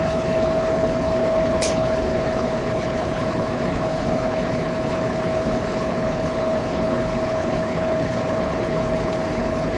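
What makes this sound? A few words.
machine hum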